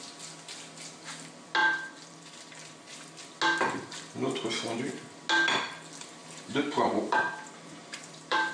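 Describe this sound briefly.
Wooden spoon stirring a thick, wet leek and hazelnut mixture in a glass bowl: soft, irregular squelching and scraping, with a dozen or so light knocks of the spoon against the glass that ring briefly.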